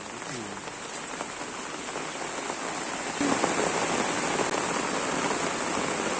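Steady rain falling on leaves, louder from about three and a half seconds in.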